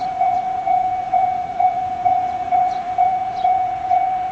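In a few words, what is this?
level crossing bell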